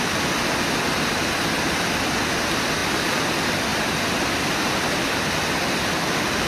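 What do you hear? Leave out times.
Steady, unbroken rush of a waterfall, white water pouring over the lip of the falls.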